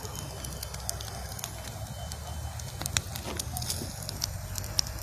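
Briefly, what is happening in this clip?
Bonfire of dry branches and twigs burning, with irregular sharp crackles and pops over a low steady rumble.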